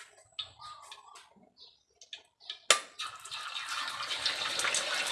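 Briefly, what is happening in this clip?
An egg frying in a wok of hot oil.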